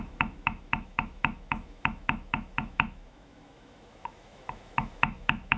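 A mallet tapping a steel bevelling tool into damp tooling leather on a marble slab, bevelling (chamfering) the outlines of the design so the figure stands out. Quick, even taps about four a second stop a little past the halfway mark. After two light single taps, they start again near the end.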